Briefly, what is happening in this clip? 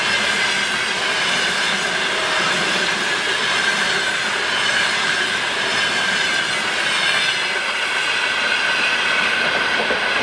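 EP2K electric passenger locomotive passing at speed with its train of coaches.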